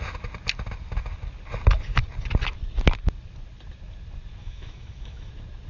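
Wind rumbling on the microphone over open, choppy water, with a handful of sharp knocks and clicks in the first three seconds, two of them loudest: handling noise from the spinning rod and reel while a fish is reeled in.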